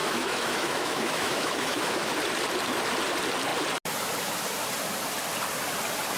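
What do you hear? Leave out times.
Shallow jungle stream rushing steadily over rocks.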